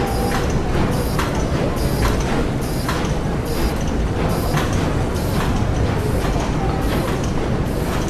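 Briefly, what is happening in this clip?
Industrial machinery ambience.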